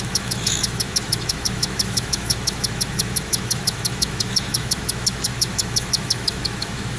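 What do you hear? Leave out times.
Cockatiel chicks begging while being fed by their mother.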